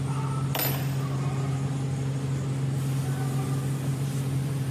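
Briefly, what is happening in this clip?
Toyota Yaris engine idling with the hood open, a steady hum from the front of the engine. A few short clicks rise over it.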